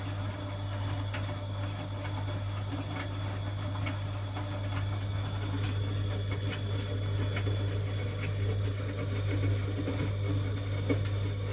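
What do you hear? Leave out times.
Bosch WFG2020 front-loading washing machine's motor turning the drum on a Cotton 60 wash, a steady hum with a faint high whine and some sloshing of the wet laundry.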